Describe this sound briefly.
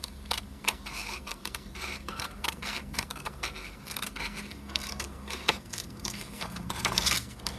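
Paper snips cutting through a sheet of patterned card-making paper along a curve.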